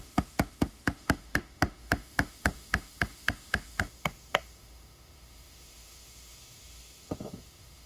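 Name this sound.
wood knocks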